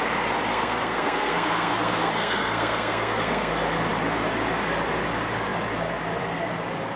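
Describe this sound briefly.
Sperry Rail Service rail-flaw detector car #128, a self-propelled diesel rail car, running past on the track.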